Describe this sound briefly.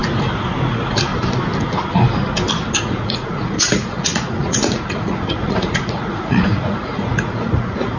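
Close-up eating of starch fufu and fish in sauce by hand: wet chewing and lip-smacking, with irregular sharp mouth clicks and smacks.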